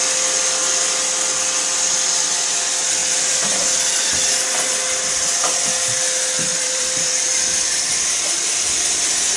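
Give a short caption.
Roomba robot vacuum running, a steady motor whine with a high hiss.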